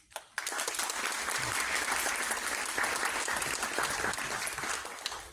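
An audience applauding, the clapping swelling in a little under half a second in and dying away near the end.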